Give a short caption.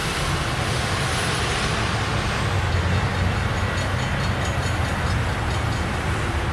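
Low, steady rumble of an approaching diesel freight train.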